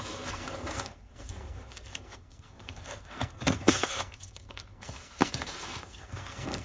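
Packaging being handled: a foam sheet lifted away and the laptop's thin plastic sleeve rustling and crinkling, with a few sharp crackles.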